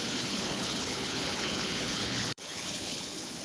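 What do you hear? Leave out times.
Steady rushing noise of a large steel fabrication workshop, with machinery running in the hall and no single distinct event.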